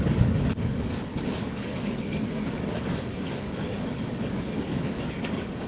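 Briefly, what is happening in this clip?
Railroad tank cars rolling past on the track, wheels clicking over the rail joints over a steady low rumble.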